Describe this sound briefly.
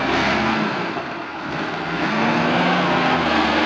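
Nissan Patrol 4x4's engine revving hard under load as it drives through deep mud, with its wheels churning the mud.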